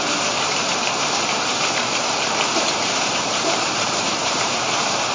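Lawn sprinkler running: a steady hiss of falling water with faint scattered drip ticks.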